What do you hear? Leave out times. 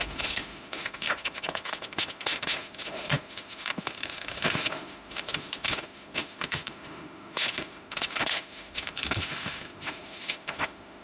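Irregular crackling and rustling of a thin plastic screen-protector film being peeled from its backing sheet and handled in gloved hands, with bunches of sharp crackles.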